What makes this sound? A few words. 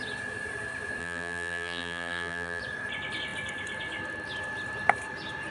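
frying pan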